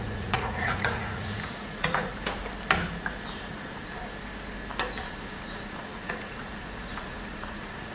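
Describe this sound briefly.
Metal slotted spatula clicking and scraping against a frying pan at irregular intervals as it turns dough spirals frying in hot oil, over a faint steady sizzle.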